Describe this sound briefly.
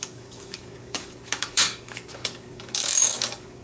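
Irregular sharp clicks and clatters of small metal and plastic parts being handled as the bus-bar plates and nuts go back onto the terminals of a Toyota Prius hybrid battery pack.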